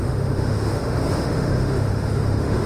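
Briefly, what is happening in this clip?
Steady in-cabin noise of a car driving on a snow-covered road: a low engine and drivetrain drone under the hiss of the tyres.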